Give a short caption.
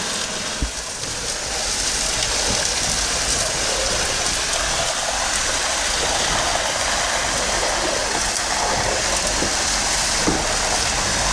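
Truck-mounted concrete pump running while ready-mix concrete pours from its hose into a column footing hole: a steady rushing noise.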